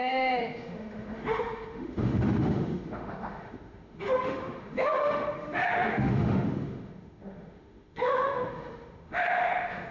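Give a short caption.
A border collie barking in short, sharp barks several times while running an agility course, mixed with a man's shouted calls to the dog.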